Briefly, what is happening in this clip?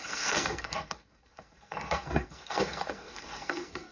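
Footsteps through trash strewn over a floor: irregular crunching, clattering and crackling of litter underfoot, with bottles and cans knocking.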